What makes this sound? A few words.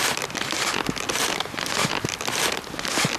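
charcoal fire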